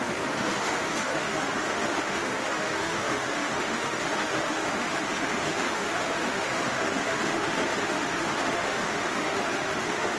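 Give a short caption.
Very heavy rain pouring down onto corrugated metal roofs, a dense, steady hiss that does not let up.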